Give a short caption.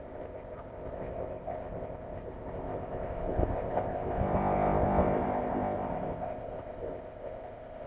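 Lada Niva (VAZ-2121) engine running at low revs while the 4x4 works through a mud hole.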